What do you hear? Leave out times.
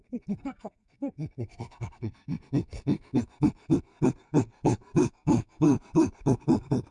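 Chimpanzee pant-hooting.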